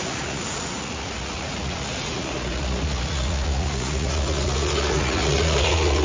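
Busy city road traffic, mostly motorcycles and cars, running steadily past below. About two and a half seconds in, a deeper engine rumble comes in and grows louder.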